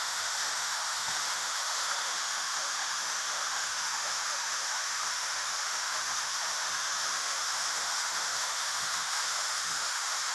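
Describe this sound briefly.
Small waterfall spilling over mossy rock ledges: a steady rush of falling water.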